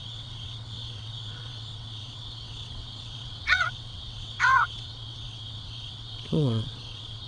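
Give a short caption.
Steady night chorus of crickets.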